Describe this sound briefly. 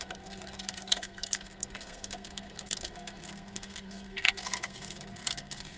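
Scissors snipping through thin plastic packaging, with crinkling and rustling of the plastic pieces and a steady low hum underneath.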